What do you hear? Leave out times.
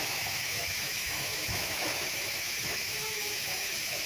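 Steady hiss, with the soft rustle of hands rubbing damp couscous grains in a glass bowl.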